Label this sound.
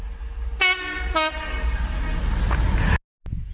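train horn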